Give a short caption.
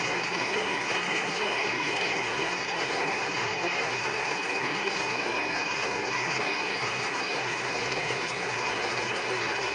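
Centre lathe running steadily, its spindle and gearing giving a constant whine with several held tones, as the tool cuts a groove into a small metal workpiece, taking it down to 15 mm diameter.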